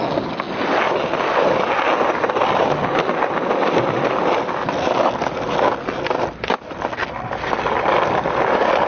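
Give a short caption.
Skateboard wheels rolling over concrete paving, with sharp clacks of the board popping and landing several times.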